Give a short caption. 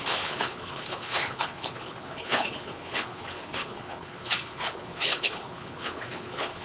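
Close-miked chewing and mouth sounds of a person eating rice vermicelli noodles with grilled pork and raw vegetables, with many short, soft clicks and smacks scattered irregularly, over a faint steady hum.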